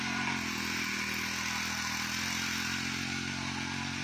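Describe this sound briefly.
The 63 cc four-stroke air-cooled petrol engine of a mini power tiller running steadily under load as its tines churn the soil around a tree base.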